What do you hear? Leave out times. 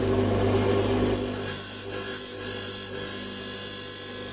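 Power tool working stone, cutting into a badly cracked agate nodule.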